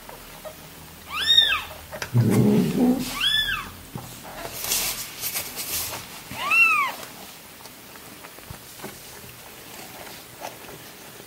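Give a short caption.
Newborn Persian kitten mewing.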